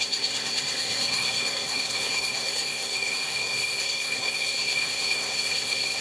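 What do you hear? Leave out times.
Small HQ400 lathe-mill-drill spinning a brake drum at about 500 RPM while the tool takes a heavy cut.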